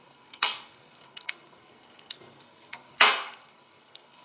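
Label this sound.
fireplace fire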